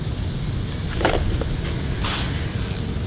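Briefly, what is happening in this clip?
Plastic toy shovels scraping and scooping loose soil, with dirt dropping into a plastic toy dump truck's bed.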